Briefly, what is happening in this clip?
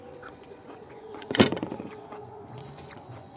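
Goat bleating.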